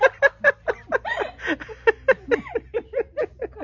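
A woman laughing helplessly in a quick run of short ha-ha pulses, about four a second.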